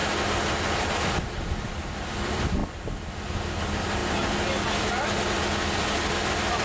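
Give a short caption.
Heavy truck engine running steadily close by, a low hum under a broad rushing noise.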